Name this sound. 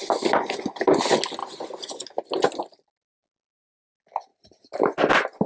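potting soil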